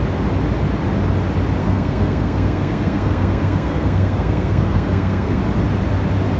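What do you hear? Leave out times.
Steady, loud drone of hydroelectric powerhouse machinery: a low, even hum under a wide noise, with no changes.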